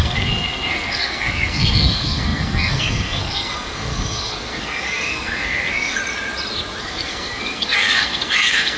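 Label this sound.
birds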